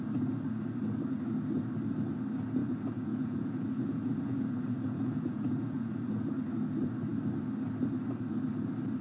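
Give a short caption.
Steady low rumble with a faint hum from a Factory I/O tank simulation, as water pours from the fill valve into the tank.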